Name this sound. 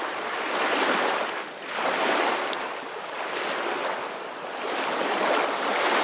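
waves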